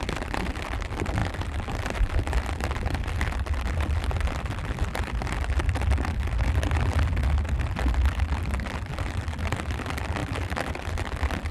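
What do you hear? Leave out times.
Steady light rain falling: an even hiss made of many small drop ticks, over a low rumble.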